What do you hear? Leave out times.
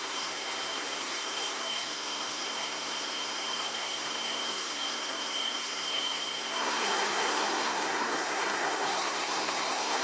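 Steady forest ambience: a continuous high-pitched drone with fainter higher tones, typical of tropical insects, over an even rushing noise, stepping louder and quieter abruptly several times.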